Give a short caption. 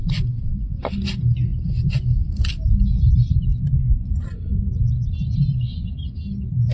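Small knife cutting and peeling an unripe green mango held in the hand.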